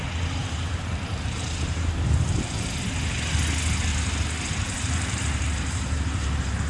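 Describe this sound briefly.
Cessna 182N's six-cylinder piston engine and propeller running at low power as the plane touches down on grass and rolls out.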